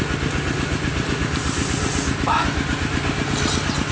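A small engine running steadily in the background with an even low pulse, over soft hissing slurps as hot soup is sipped from a bowl.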